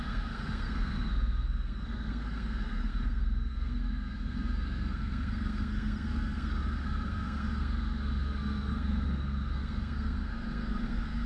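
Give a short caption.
Bautek Skycruiser microlight trike in cruise flight: its pusher-propeller engine runs steadily at an even setting, mixed with wind rushing over the wing-mounted camera.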